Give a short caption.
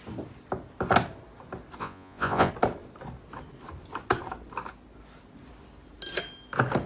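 Screwdriver clicking and scraping in the screw holes of a small Hoover canister vacuum's plastic casing as its screws are worked out, with scattered handling taps.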